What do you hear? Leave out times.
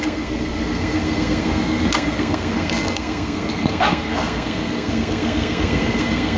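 Steady mechanical hum with a thin high whine, broken by scattered clicks and knocks.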